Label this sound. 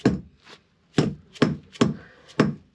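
hammer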